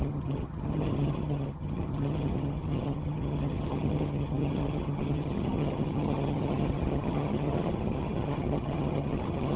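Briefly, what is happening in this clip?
Car driving at track speed, heard mostly as a steady, loud rush of wind on an exterior-mounted camera microphone with road and engine noise underneath.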